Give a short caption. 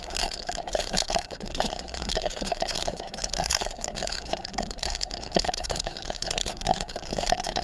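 Bicycle rolling over a bumpy grass track, heard through a handlebar-mounted camera: a steady, dense, irregular rattle and clatter of bike and camera mount shaking over the ground.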